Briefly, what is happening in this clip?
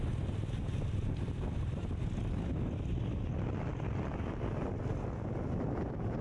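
Steady wind rushing over the microphone of a moving vehicle, with the vehicle's running and road noise beneath.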